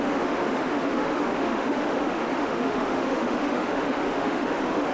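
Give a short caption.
Steady rush of river current running over shallow riffles.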